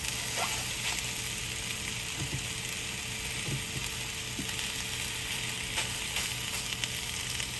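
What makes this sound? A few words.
frying pan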